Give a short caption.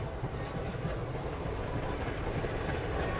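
Steam tram train passing.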